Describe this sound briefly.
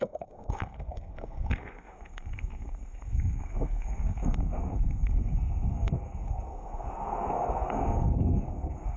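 Muffled sloshing and gurgling of shallow sea water around a camera held under the surface, dulled by its waterproof housing, with small knocks and swells.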